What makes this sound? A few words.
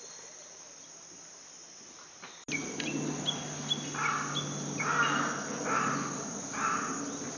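cicadas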